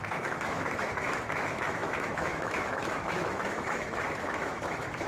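Audience applauding in a hall: dense clapping that starts suddenly, carries on steadily and eases slightly near the end.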